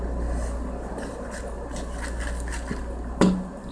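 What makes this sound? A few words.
room tone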